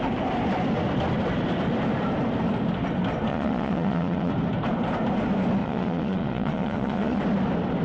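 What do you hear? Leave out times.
Steam locomotive No. 7903 'Foremarke Hall', a GWR Modified Hall 4-6-0, approaching with a passenger train, growing steadily louder.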